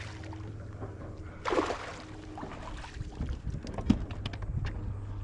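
Water splashing beside a kayak as a fish thrashes at the surface, with one loud splash about two seconds in, then a few light knocks and clicks.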